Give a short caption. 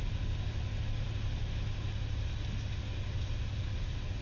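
Steady low rumble of a moving road vehicle heard from inside the cabin: engine and road noise while driving.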